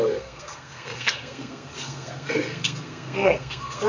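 A voice trails off, then faint outdoor background with a bird cooing softly a couple of times in the second half.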